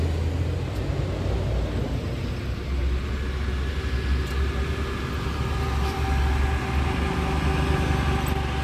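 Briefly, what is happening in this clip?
Heavy road vehicles running in slow traffic: a deep, steady engine rumble.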